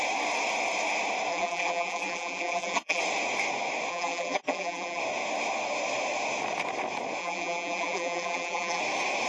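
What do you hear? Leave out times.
Hurricane-force wind blowing with driving rain, a loud, steady noise that drops out for an instant a few times.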